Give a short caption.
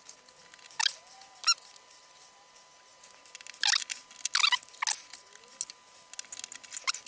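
Small hand tools and the parts of a dismantled 2.5-inch hard disk being handled, with a screwdriver brought to the platter's spindle clamp: a scattering of about eight short, sharp metallic clicks and squeaks.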